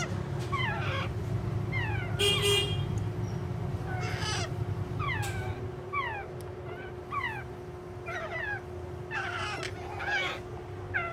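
Alexandrine parakeet chicks calling: a string of short, downward-sliding chirps, several a second, with one louder, harsher squawk about two seconds in.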